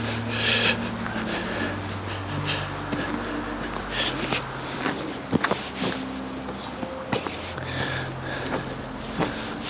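A man's breathing close to the microphone: several breaths or sniffs a second or more apart, over a low steady hum.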